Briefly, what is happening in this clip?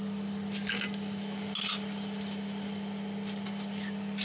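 Falafel balls deep-frying in a small saucepan of hot oil.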